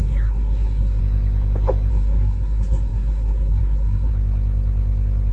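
Steady low electrical hum picked up by the recording microphone, with a couple of faint computer mouse clicks.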